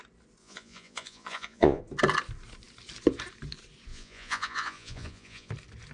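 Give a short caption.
Scattered metallic clinks and short rattles of hand tools and bike parts handled on a workbench: a T-handle Allen key drawn from its stand and worked in the crank-arm bolt of a mid-drive bottom bracket.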